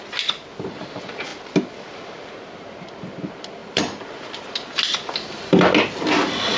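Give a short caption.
Spring-loaded desoldering pump snapping, a handful of sharp separate clicks as its plunger is cocked and fired to suck solder off the battery's BMS board joints.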